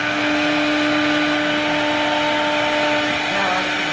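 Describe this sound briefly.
CNC router spindle whining at high speed as its bit engraves grooves into a laminated particle-board panel, over a steady hiss of cutting.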